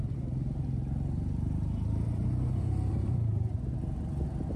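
Small motorcycle engine running steadily while riding through street traffic, with a low hum that swells slightly about three and a half seconds in.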